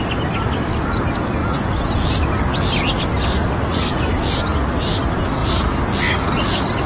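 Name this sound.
birds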